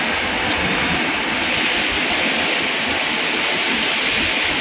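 Steady factory machinery noise: an even rushing hiss with no distinct knocks or strokes.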